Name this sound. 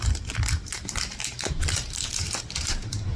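foil wrapper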